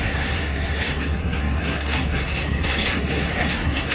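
Key-cutting machine running with a steady motor hum, its cutter grinding into a metal key blank in short, uneven bursts as the key is worked along it.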